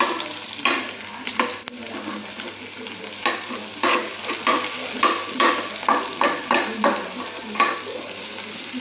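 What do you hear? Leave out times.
Chopped vegetables sizzling in oil in a frying pan while a spatula stirs them, clacking and scraping against the pan in quick runs of strokes over a steady hiss.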